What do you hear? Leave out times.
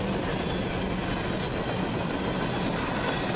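Freight train cars rolling past, their wheels running steadily on the rails.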